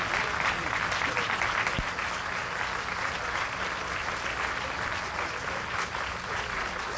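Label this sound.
crowd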